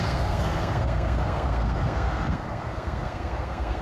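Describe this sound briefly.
Motorway traffic going by.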